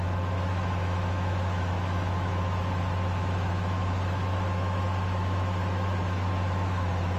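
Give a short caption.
Oliver 1550 tractor engine running steadily as the tractor drives across the field, heard from the driver's seat, with a steady whine above the engine note.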